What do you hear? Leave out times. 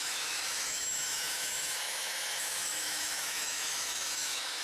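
Handheld grinder with a polishing pad running against the mitered edge of a porcelain tile, a steady high whir and gritty rubbing hiss as the edge is smoothed.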